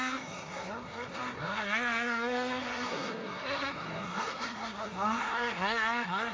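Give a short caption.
Several radio-controlled racing boats' engines running at speed together, their pitches overlapping and rising and falling as the boats round the buoys and pass by.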